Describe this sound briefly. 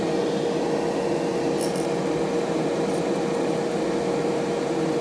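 A ventilation fan running steadily with a constant hum, joined by a few faint ticks.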